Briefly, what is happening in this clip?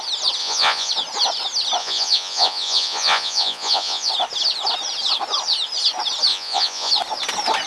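Chickens clucking.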